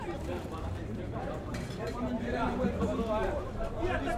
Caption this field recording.
Flors barates! Cheap flowers! Flores baratas!